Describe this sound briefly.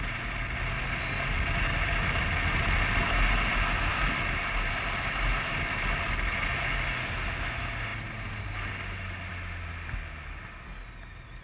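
BMW motorcycle engine and wind rush heard from the rider's helmet camera while riding mountain hairpins.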